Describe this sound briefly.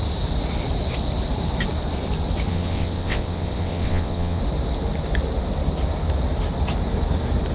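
Steady, high-pitched chorus of insects such as crickets, with a low rumble underneath.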